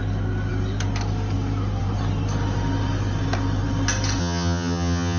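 HP LaserJet 1320 laser printer running as it prints its configuration page after its button is held down: a steady motor hum, with a few light clicks as the sheet feeds through.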